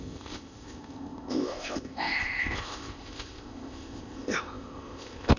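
Rustling and handling noise as a person crawls out of a small nylon hooped bivvy tent, with a few sharp knocks and clicks, the loudest a little before the end.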